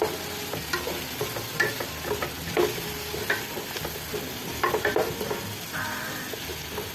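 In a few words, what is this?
frying pan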